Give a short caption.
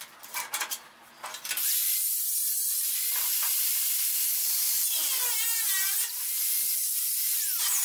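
Small high-speed cutoff grinder cutting sheet metal: clicks and scrapes of the metal being handled, a spell of hissing grinding noise.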